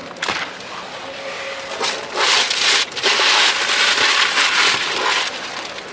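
Clear plastic protective wrap on a car seat crinkling and rustling as a hand grabs and handles it, loudest from about one and a half to four and a half seconds in. Two light clicks come near the start.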